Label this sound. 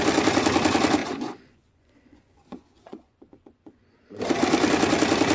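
sewing machine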